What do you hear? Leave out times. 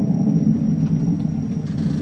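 Steady low rumble of a rocket climbing after launch, from archival launch footage heard through loudspeakers.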